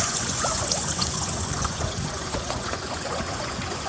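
Water trickling steadily into a rock-edged garden pond that is full to overflowing after heavy rain, with many small bubbling plinks.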